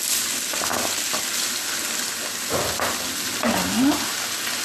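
Grated vegetables frying in a pan on high heat, with a steady sizzle, as rice vermicelli is tipped in from a plastic bowl. A few light knocks sound through it.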